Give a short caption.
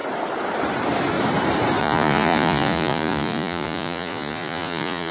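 Storm surf crashing ashore.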